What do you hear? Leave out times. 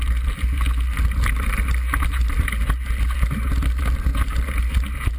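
Mountain bike descending a rough, stony moorland track: wind rumbling on a bike-mounted camera's microphone, with a steady rattle and many small knocks from the bike over the stones.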